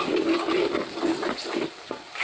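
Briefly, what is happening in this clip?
Metal spatula scraping and stirring a thick rendang paste with toasted coconut (kerisik) in a large steel wok, in quick, irregular repeated strokes, while the paste fries and sizzles.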